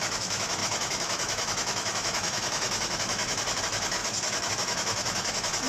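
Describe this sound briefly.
Handheld spirit box (ghost box) sweeping through radio frequencies with its antenna down, giving a steady hiss of static chopped into rapid, even pulses.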